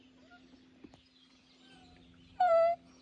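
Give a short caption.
A cat meowing in an exchange with a person imitating its meows.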